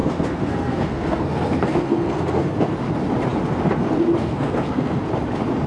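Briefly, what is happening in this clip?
Steam-powered passenger train rolling along its track, heard from an open-sided car: a steady rumble of wheels on rail with scattered clicks and clacks over the rail joints.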